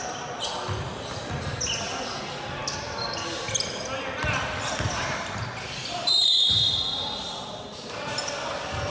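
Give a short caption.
Basketball game in an echoing indoor hall: the ball bouncing on the court, short high squeaks, and players' voices.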